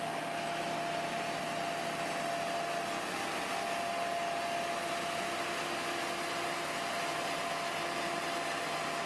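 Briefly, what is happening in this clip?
Dronningborg Dania D950 combine harvester running while harvesting barley: a steady mechanical din of engine and threshing works, with a constant high whine over it.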